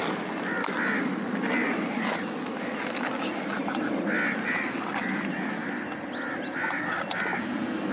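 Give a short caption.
Crows cawing again and again, fairly faint.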